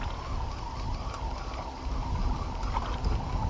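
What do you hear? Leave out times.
Wind rumbling on the microphone aboard a drifting jon boat on choppy water: a steady, uneven low rumble with a few faint ticks.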